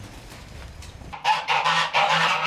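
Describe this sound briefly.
Domestic geese honking loudly, many rapid calls overlapping, for most of the stretch.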